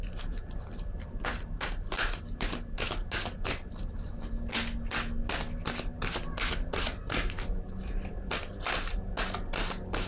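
A deck of cards being shuffled by hand, giving a string of short, irregular clicks and slaps as the cards strike one another.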